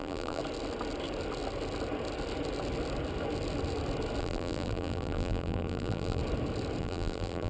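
Bicycle riding noise picked up by the bike-mounted camera: a steady rumble of tyres rolling on asphalt and wind, with occasional faint clicks.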